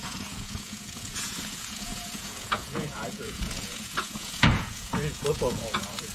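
Bratwursts sizzling on a hot gas grill grate: a steady crackling hiss, with a couple of sharp knocks, the loudest about four and a half seconds in.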